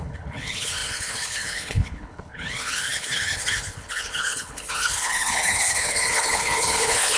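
Small electric motor of a remote-control rock crawler toy whining, its pitch rising and falling as it drives and steers. Near the end a louder rustling hiss as the crawler drives into dry leaves.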